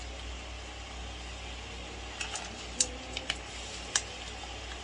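A cat crunching dry kibble: a scatter of short sharp clicks over a steady low hum.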